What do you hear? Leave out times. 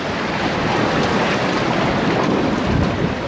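Wind buffeting the microphone and waves rushing and breaking along the hull of a sailing yacht close-hauled in rough seas.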